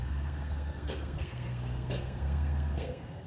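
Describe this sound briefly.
Diesel engine of a wheel loader running, its speed rising and falling as it works under load.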